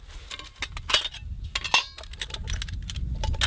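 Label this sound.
metal clinking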